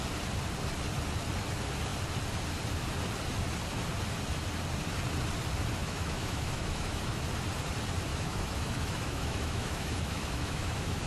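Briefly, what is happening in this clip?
Steady, unbroken rushing hiss, an even noise bed with no changes, used as the masking layer of a subliminal audio track.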